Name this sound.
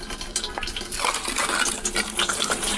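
ice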